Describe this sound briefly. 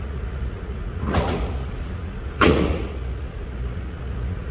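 Metal knocks and bangs echoing inside an empty semi-trailer as something is handled at its front end.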